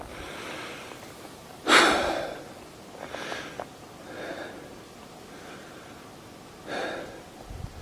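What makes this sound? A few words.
breathing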